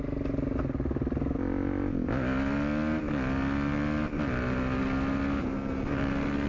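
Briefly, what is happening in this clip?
Supermoto motorcycle engine pulling away.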